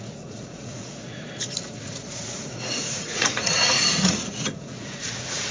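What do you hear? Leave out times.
Metal clinks, knocks and scraping from handling a wood lathe.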